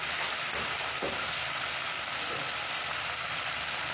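Chopped onions, fried golden brown, sizzling steadily in hot oil in a kadai, with ground turmeric and coriander just added on top. A faint tick or two comes about a second in.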